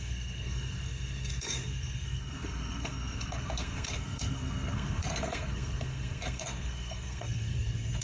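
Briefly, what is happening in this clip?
Irregular metal clicks and taps of two wrenches working a brass quick-connect coupler tight into a ball valve on an air compressor's outlet.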